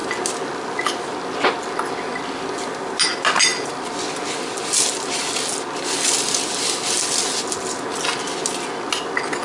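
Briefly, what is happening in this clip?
Aluminium foil lining a baking pan crinkling and rustling under gloved hands as dry seasoning is rubbed into a raw chuck roast.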